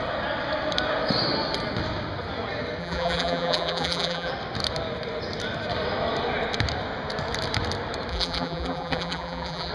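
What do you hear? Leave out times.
Basketball bouncing on a hardwood gym floor among the voices of players and bench, with short knocks throughout and a few brief high-pitched squeaks.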